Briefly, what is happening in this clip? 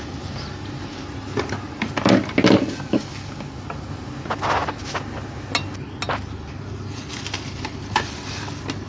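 Electric food chopper grinding raw prawns with ice cubes, garlic and egg into a paste for shrimp meatballs, run in three pulses.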